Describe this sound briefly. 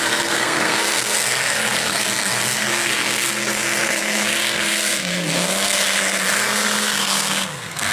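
Lifted off-road mud truck's engine revving hard as it tears across a dirt track.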